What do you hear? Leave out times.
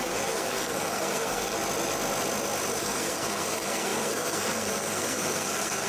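Z scale model freight train running along the track: a steady whir from the small locomotive motor and the wheels.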